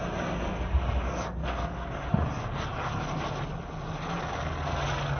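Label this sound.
firework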